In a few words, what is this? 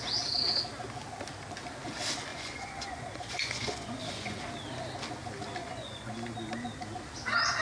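bird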